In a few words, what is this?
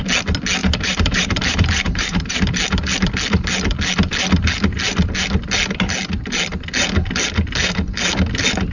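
ratchet wrench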